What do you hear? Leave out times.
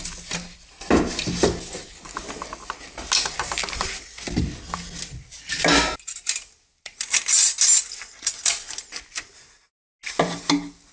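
Metal parts and hand tools clinking and knocking as a turbocharger and exhaust downpipe are fitted.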